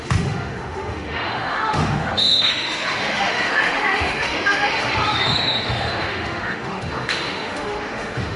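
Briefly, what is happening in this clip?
Gym court sounds: athletic shoes squeaking on the hardwood floor again and again, a few sharp smacks of a volleyball, over the chatter of players and spectators in the echoing hall.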